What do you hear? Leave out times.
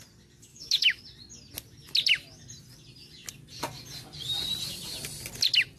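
Caged bar-winged prinia (ciblek) singing.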